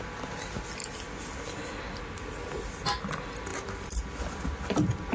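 Scattered soft clicks and rustles of a cat moving about on bedding, with a faint short cat mew near the end.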